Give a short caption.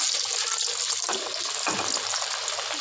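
A few light knocks and clatters.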